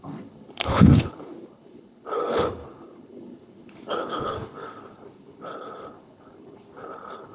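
A man's short breathy huffs and gasps, one after another, the loudest about half a second in.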